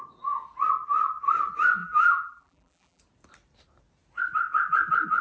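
Asian koel calls: two runs of short whistled notes, about three a second, the pitch creeping higher note by note, with a pause of about two seconds between the runs.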